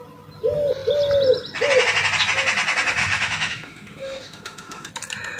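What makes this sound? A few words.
dove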